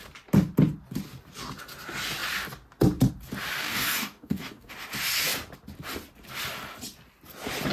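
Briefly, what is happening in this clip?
Toy packaging being handled and opened by hand: repeated short rustling and rubbing strokes of plastic, broken by a few sharp clicks and knocks.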